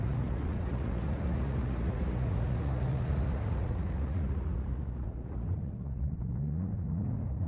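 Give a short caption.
Twin-turbo Nissan 350Z's V6 engine running hard under load through a true dual exhaust, with a loud rushing noise over the engine note.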